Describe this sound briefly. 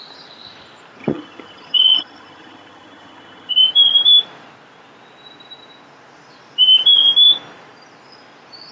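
Large niltava (Niltava grandis) singing.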